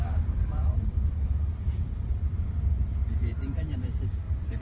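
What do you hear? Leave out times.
Steady low rumble of a car's engine and tyres on the road, heard from inside the cabin while driving, with faint voices now and then.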